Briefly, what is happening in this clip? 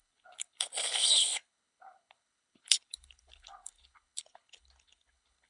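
Eating snails cooked in coconut milk: about six loud sucking slurps as the meat is drawn out of the shells, with chewing and small clicks between them.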